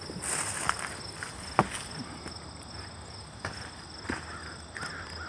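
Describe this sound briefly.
Steady, high, pulsing insect chirring with occasional footsteps and scuffs on dirt and gravel.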